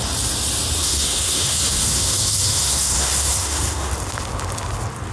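Iron oxide and aluminum thermite burning: a rushing hiss that starts suddenly with a sharp crack, holds strong for about four seconds, then dies down with a few crackles.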